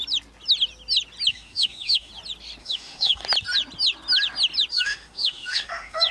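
A crowd of young poultry (ducklings, chicks and guineafowl keets) peeping continuously: short, high-pitched calls that slide downward, several a second. A lower, rougher call joins near the end.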